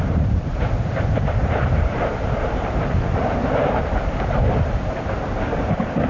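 Fagradalsfjall eruption vent fountaining lava: a loud, continuous low rumble with short crackling bursts as gas blasts spatter out of the cone.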